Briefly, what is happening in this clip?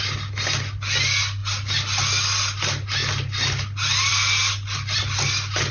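Lego Mindstorms EV3 MindCub3r robot solving a Rubik's Cube.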